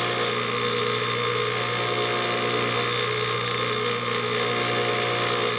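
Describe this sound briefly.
Bench grinder with a polish-loaded buffing wheel running steadily, with a constant motor hum and whine. A sanded plastic headlight lens is touched lightly against the spinning wheel, giving a few brief hissing brushes as the lens is buffed clear.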